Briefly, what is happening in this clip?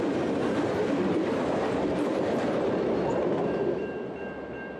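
Covered hopper cars of a freight grain train rolling past on the rails with steady wheel clatter and rumble.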